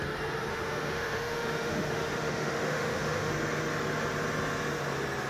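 SUV engine revving hard and held at steady high revs while the vehicle strains in deep mud. The revs climb a little in the first second, then hold.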